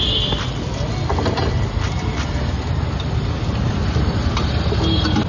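Roadside street ambience: a steady low traffic rumble with scattered short clicks and knocks, and a brief high beep near the start.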